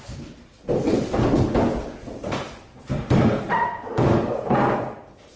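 A run of loud bangs and thumps starting about half a second in, as a freestanding wooden door is banged and a wooden chair is knocked over and clatters on a tiled floor, with a brief squeak about three and a half seconds in.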